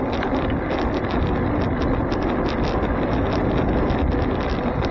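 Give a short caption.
Bicycle riding along a city street, heard from a bike-mounted camera: a steady rumble of wind on the microphone and tyres on the pavement, with many small rattles and clicks from the bike going over bumps.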